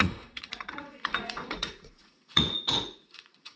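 Hydraulic hose crimper's metal dies and a hose fitting being handled and set in place: a run of light metallic clicks and knocks, with a louder clunk about two and a half seconds in.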